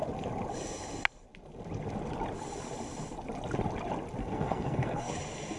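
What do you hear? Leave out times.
Underwater breathing through a scuba regulator.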